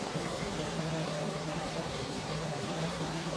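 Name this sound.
background noise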